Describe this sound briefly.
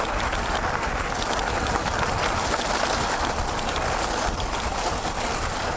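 Mountain bike rolling over a rough trail: steady tyre noise and rattling, with wind buffeting the microphone.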